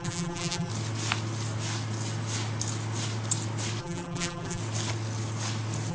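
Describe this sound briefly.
Gloved hands squeezing and tossing wet, chili-seasoned cabbage in a stainless steel bowl: quick, irregular squelching and rustling strokes with a couple of sharper ticks, over a steady low hum.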